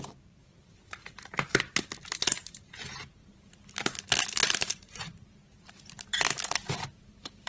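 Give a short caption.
Slime being squeezed and pressed by hand, making sharp clicking pops.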